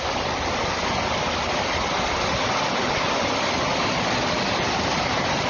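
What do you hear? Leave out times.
Muddy floodwater from a flash flood rushing down a street as a steady torrent.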